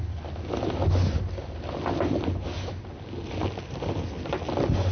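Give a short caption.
Rubber-gloved hands crushing and rubbing soft gym chalk mixed with fine sand, with irregular crunching and gritty scraping as the crumbly lumps break into powder.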